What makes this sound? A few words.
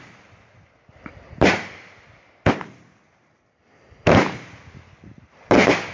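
firework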